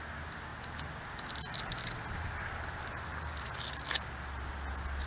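Close handling noise from a T-REX 600 RC helicopter's frame being worked on by hand, with light scrapes, clicks and rattles over a steady low rumble on the small camera's microphone.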